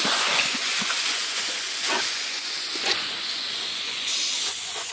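Garden hose spraying water with a steady hiss as the jet splashes on a dog biting at it; the hiss is louder for the first couple of seconds, then settles lower.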